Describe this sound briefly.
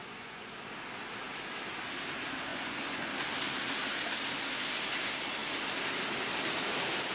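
A freight train of open wagons behind an M62-type diesel locomotive rolls past on the rails.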